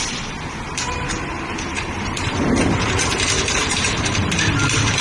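Light metallic clicks and scrapes of an Allen key turning a bolt on an e-bike's handlebar stem. There is a sharp click at the start, another about a second in, and a run of small ticks through the last couple of seconds.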